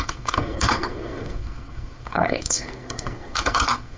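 Computer keyboard being typed on: a few separate keystrokes in the first second, then a quick run of key clicks near the end as code is entered and run.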